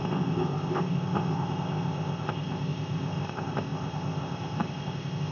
Noisy fridge
The sound of a noisy refrigerator recorded by me on a Tascam DR-05.
appliance, fridge, kitchen, noisy, refridgerator, refrigerator